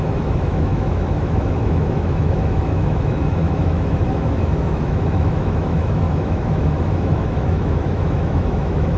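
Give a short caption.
Steady flight-deck noise of an Airbus A350-900 on approach: an even rush of airflow over a low hum, with a faint steady tone above it.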